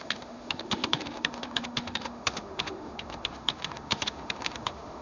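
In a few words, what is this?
pigeon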